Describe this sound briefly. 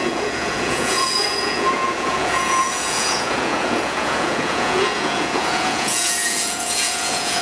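Kanto Railway KiHa 350 (ex-JNR KiHa 35) two-car diesel railcar rolling slowly into the station.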